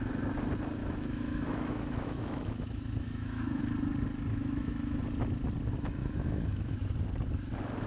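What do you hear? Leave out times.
Dirt bike engine running at a fairly steady cruising speed, with a few short knocks and clatters over the rough trail.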